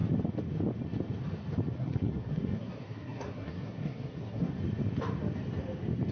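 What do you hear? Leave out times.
Running noise of a passenger express train heard from its own coach: a continuous rumble of wheels on the rails, with scattered sharp clicks from rail joints.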